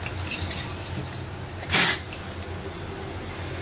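A few faint clicks of a plastic deodorant bottle and cap being handled, then one short, loud sniff about halfway through as the deodorant's scent is smelled.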